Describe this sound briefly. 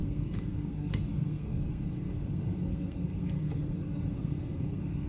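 A few faint, scattered metallic ticks of a hex key seating in and turning socket-head cap screws as they are nipped up, over a steady low hum.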